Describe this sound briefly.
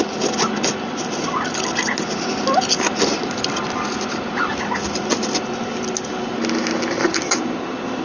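Caulk removal tool's metal blade scraping old silicone caulk out of the joint between a countertop and tile backsplash, in short irregular scratches and clicks. The caulk is being stripped because it has cracked.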